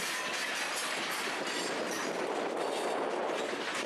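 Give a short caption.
Canadian Pacific grain train's covered hopper cars rolling past, wheels clacking steadily over the rail joints. Brief high-pitched wheel squeals come several times.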